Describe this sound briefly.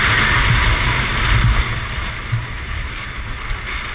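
Skis scraping and carving over packed snow, a hiss that swells and fades with each turn, over wind rumbling on the camera's microphone, with occasional low thumps.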